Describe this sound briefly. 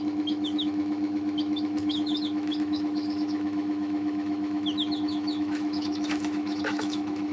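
Domestic chicks peeping in quick runs of short, high, downward-sliding peeps, over a steady low hum that runs beneath them. A few sharp clicks come through now and then.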